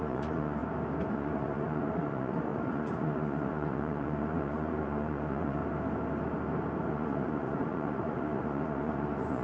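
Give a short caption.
Steady roar of a jet airliner's cabin at cruise altitude.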